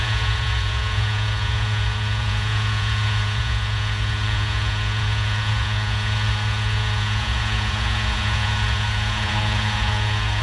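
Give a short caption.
Brushless electric motor and propeller of a Radian Pro RC glider running steadily under power, a constant drone with wind rush, picked up by a camera mounted on the plane.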